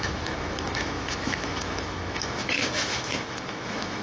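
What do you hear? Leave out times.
Small clicks and ticks of a T-con circuit board being handled and fitted onto an LG TV panel, among its plastic connectors and flat cables.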